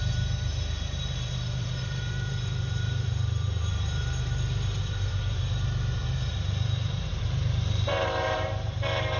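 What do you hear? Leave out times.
Diesel freight locomotives running with a steady low rumble.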